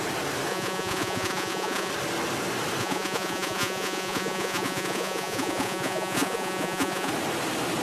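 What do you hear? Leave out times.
Julun SPG automatic granite polishing machine running: a steady rush of water and stone slurry pouring through the machine, with faint steady tones from its polishing heads.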